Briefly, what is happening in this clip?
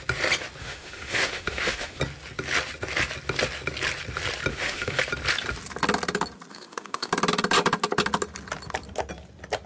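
Hands kneading, squeezing and pulling apart a thick textured slime, making dense crackling and popping.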